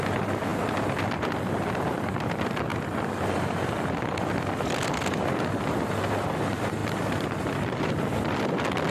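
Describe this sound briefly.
Steady rush of wind on the microphone over the running of a Bajaj Platina's single-cylinder engine, cruising at road speed.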